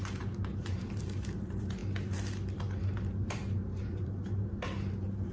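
Stiff white plastic panels of a bag dispenser being handled and fitted together: light rustling with a few sharp plastic clicks, the clearest in the second half, over a low steady hum.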